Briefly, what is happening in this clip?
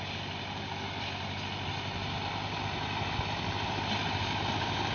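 Old Mahindra tractor's diesel engine running steadily under load as it hauls a loaded sugar cane trailer.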